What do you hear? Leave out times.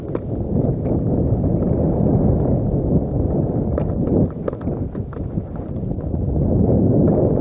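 Downhill mountain bike ridden fast over a dry, rocky dirt trail: tyre rumble and the rattle of the bike, with frequent sharp knocks over rocks, under wind buffeting the camera microphone.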